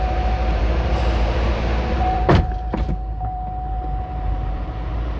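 2011 Chevrolet Corvette's 6.2-litre LS3 V8 idling just after start-up, heard from inside the cabin, a steady low rumble at a raised idle. A sharp knock about two seconds in, with a lighter one just after.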